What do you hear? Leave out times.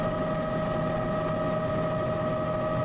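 Helicopter heard from inside the cockpit as it lifts off and climbs away: a steady high whine over constant rotor and engine noise, loud and unchanging.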